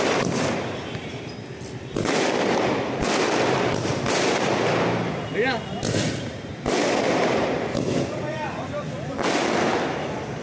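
Fireworks going off: a string of about nine loud bangs at uneven intervals, each trailing off with a rumbling echo.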